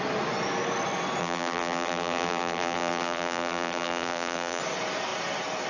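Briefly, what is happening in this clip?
Heavy diesel wheel loaders running under load, a steady loud engine and machinery noise with faint high whines rising and falling.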